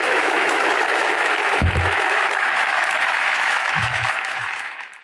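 Audience applauding steadily, easing slightly near the end and then cut off abruptly, with two low thumps under it.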